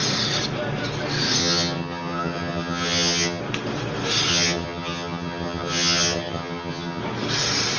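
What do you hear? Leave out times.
Steel blade of a Schrade Old Timer folding pocket knife being sharpened on a whetstone.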